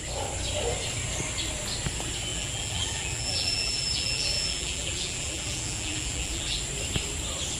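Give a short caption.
Farm poultry calling in a rapid run of repeated notes.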